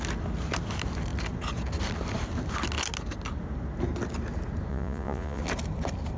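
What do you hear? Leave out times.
Fingers pressing and scraping potting soil in small thin plastic nursery pots, with scattered crackles and clicks from the soil and flexing plastic.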